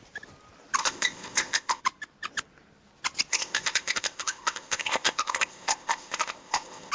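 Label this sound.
animal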